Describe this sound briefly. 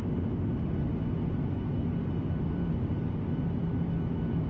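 A Boeing 737-800's CFM56 jet engines running steadily, heard inside the cabin as a constant deep rumble with a faint steady whine above it.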